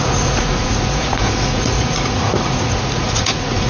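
Light clicks and taps of a metal-and-plastic phone clip and flip-mirror mount being handled and detached, with one sharper click near the end, over a low steady hum.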